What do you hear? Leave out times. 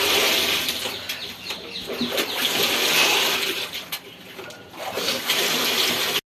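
Hot sugar syrup for jalebi poured from a height in thin streams into a metal karai, splashing and gurgling as it is cooled.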